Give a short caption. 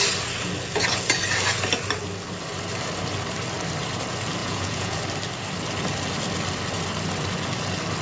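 Chicken pieces sizzling in their juices in a stainless steel pan, with a metal spoon stirring and scraping against the pan in spells.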